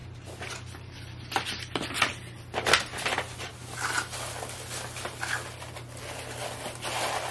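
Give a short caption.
Paper and packaging being handled during an unboxing: crinkling and rustling.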